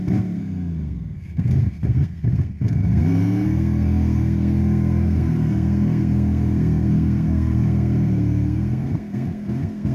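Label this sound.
truck engine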